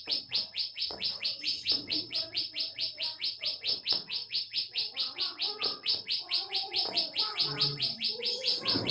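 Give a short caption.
Caged prinia (prenjak) giving its 'klik' call.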